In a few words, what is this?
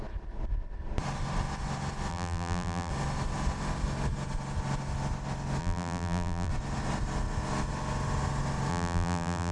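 vehicle engine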